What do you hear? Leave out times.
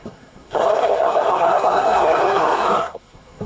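Electric jigsaw cutting through a plastic battery box lid in two runs.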